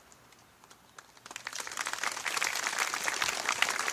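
Audience applauding, beginning about a second in and quickly swelling into steady clapping.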